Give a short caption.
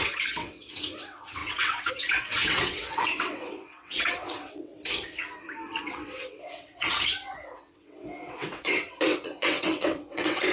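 Dishes being washed by hand in a stainless steel sink: water sloshing and splashing in irregular bursts as items are scrubbed with a sponge.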